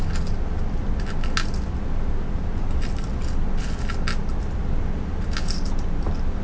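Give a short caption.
Irregular light clicks and clinks of small hard parts being handled during a PC build, in scattered clusters, over a steady low hum.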